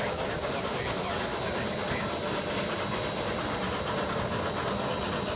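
Three-truck Shay geared steam locomotive #7 working hard upgrade. Its rapid, even exhaust beat mixes with the rumble and clatter of the train, heard from an open car close behind it, over a steady high whine.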